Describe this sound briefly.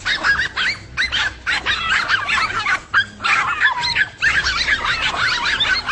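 Dogs barking rapidly and without pause, the barks overlapping, with a few higher yelps mixed in.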